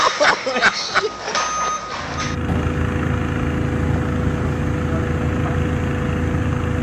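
Lumber clattering down from warehouse racking, a run of sharp knocks and bangs over the first two seconds. This gives way to a steady low mechanical hum.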